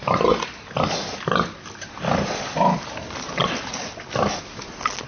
Via 1° Maggio, Bernate VA, Italia - Un maiale nero con i suoi sei maialini in atto di allattamento